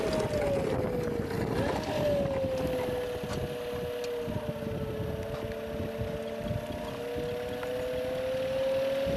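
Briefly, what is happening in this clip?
Electric motor and propeller of a giant RC biplane whining.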